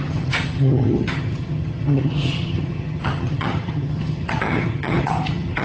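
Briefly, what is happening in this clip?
Table tennis rally.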